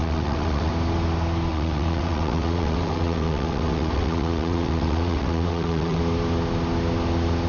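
Cessna 172's piston engine and propeller running steadily in flight, heard inside the cabin as an even, low drone.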